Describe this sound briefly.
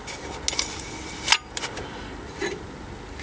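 Worn, dry clutch release (throwout) bearing on a front-wheel-drive gearbox's input shaft, rattling as it turns.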